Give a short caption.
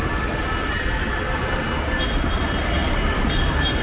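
Steady city street noise: a low rumble of traffic with a faint, steady high tone running through it.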